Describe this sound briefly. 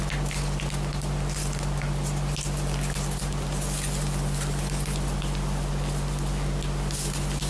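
Paper being handled and folded by hand, with many irregular crisp crackles and rustles of the sheet being creased, over a steady low electrical hum.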